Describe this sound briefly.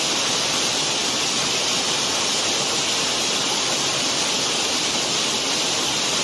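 Continuous steady rushing noise of a cobblestone cargo being unloaded from a barge's hold, the stones pouring down into the discharge opening, with no pauses or single impacts standing out.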